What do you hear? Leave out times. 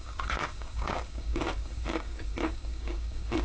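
Close-miked biting and crunching into a hard white chalky lump.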